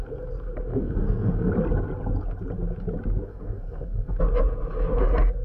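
Underwater noise picked up through a diver's camera housing: a steady low rumble with a faint hum, and a louder rush of hiss for about a second near the end.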